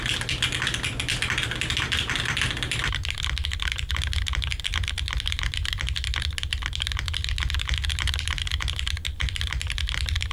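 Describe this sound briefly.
Continuous fast typing on a wilba.tech Salvation mechanical keyboard with lubed Cherry MX Black Clear Top linear switches, a carbon fiber plate in a leaf-spring tray mount, and GMK keycaps.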